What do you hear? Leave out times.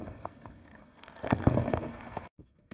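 A car tyre slowly rolling over and crushing piles of crunchy and soft things, among them floral foam with paintballs, cheese puffs and brittle white pieces. This gives a run of crackling and crunching with several loud crunches.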